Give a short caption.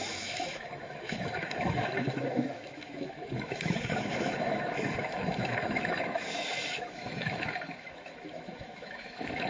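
Scuba diver breathing through a regulator underwater.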